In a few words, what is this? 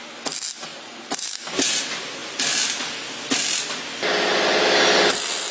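welder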